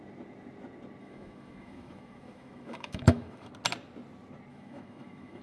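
The guard door of a rotary tablet press being opened: a few latch clicks, then a sharp clack about three seconds in and a second one about half a second later, over a steady faint machine hum.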